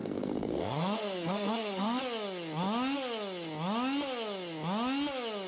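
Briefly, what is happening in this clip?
A small two-stroke chainsaw engine running and being revved over and over.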